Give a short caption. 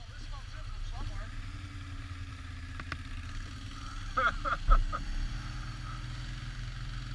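ATV engine running under way on a rough dirt trail.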